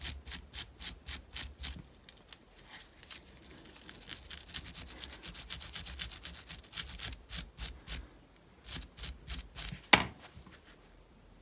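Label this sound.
wire brush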